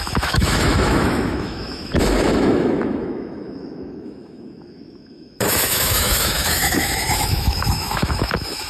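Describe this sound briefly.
Red Apple Calavera consumer firework going off: a fizzing fuse.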